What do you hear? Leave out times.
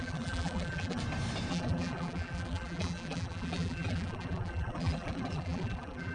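Double-stack intermodal train of loaded well cars rolling past: a steady rumble of steel wheels on rail, with clicks as the wheels cross rail joints and a thin, steady high whine.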